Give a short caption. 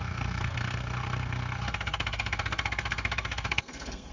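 Songbirds chirping and calling in quick, repeated phrases.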